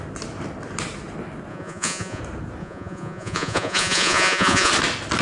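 Sealed plastic packaging pouch crinkling as it is handled and opened: a few single crackles at first, then a dense burst of crinkling from about three and a half seconds in.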